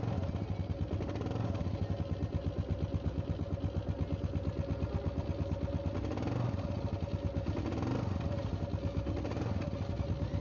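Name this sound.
motorcycle engine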